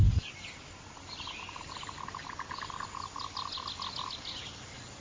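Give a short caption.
Animal chirping.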